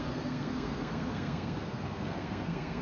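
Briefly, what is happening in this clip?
Steady ambient hubbub of a busy shopping-mall food court: many people's indistinct chatter and general indoor crowd noise.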